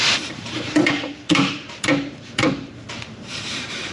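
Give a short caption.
Socket wrench with a 6-point 19 mm socket working the oil drain cap on a Cub Cadet Challenger 500 UTV engine.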